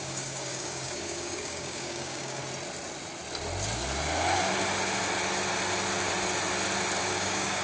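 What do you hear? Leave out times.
Portable band sawmill's engine running at a steady idle.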